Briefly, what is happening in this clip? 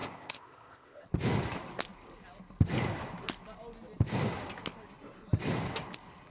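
A rectangular Acon spring trampoline being bounced on.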